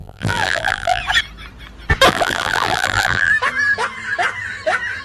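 People laughing, with a loud harsh burst of noise about two seconds in that lasts about a second, then a run of short laughing bursts.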